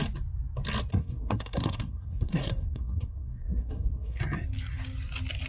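Ratchet wrench clicking in short, irregular strokes as it backs out T15 Torx screws from the wheel-well trim.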